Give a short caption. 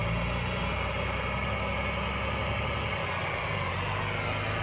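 Truck engine running steadily, heard from inside the cab while the truck rolls slowly along.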